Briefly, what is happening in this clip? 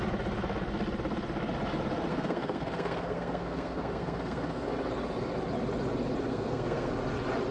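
Heavy truck engine running steadily with a low hum under the rush of water-cannon spray.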